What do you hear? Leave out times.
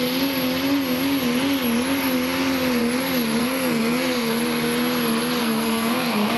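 Pro Stock Diesel 4x4 pickup's turbocharged diesel engine running flat out under sled load.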